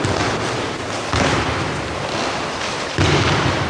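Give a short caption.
Bodies hitting the mats in aikido breakfalls as partners are thrown.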